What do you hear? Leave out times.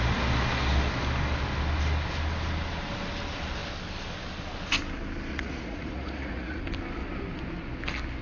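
Town street traffic.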